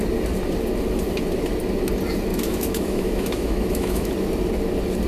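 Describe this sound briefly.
Inside the cabin of an Airbus A320neo taxiing: a steady hum from the engines and a low rumble from the wheels rolling, with scattered light clicks and rattles.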